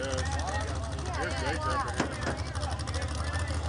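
Several people talking in a crowd over a steady low engine rumble from a mud-bog truck, with one sharp click about two seconds in.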